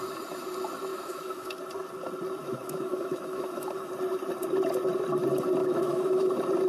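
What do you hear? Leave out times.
Muffled underwater sound recorded by a diver's camera in its housing: a steady, dull water rush that swells and fades.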